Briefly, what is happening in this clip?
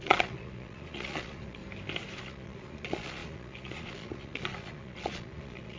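A hand rubbing oil into dry flour and semolina in a plastic bowl, a soft scraping and rustling, with bangles on the wrist clinking against each other and the bowl several times.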